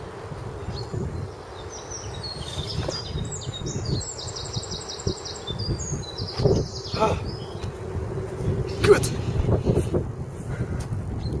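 A small songbird singing quick, high trilled phrases in the trees for a few seconds, over a steady low outdoor rumble. A few short knocks and rustles come in the second half.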